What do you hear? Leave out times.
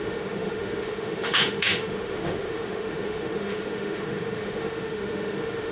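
A steady machine-like hum in a small room.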